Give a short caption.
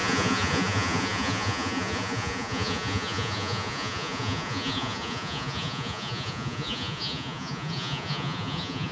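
Train pulling away and receding, its running noise fading steadily into a low rumble.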